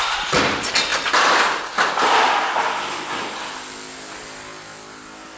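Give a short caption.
Roadworks machinery.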